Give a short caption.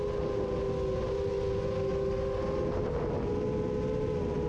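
A 7-inch FPV quadcopter's motors and three-blade propellers in flight: a steady buzzing whine that dips and rises a little in pitch with throttle, over a low rushing noise.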